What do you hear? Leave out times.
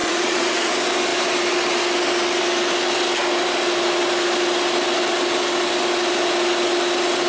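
Euromac CNC turret punch press and its load/unload system running: a steady machine hum under a broad hiss.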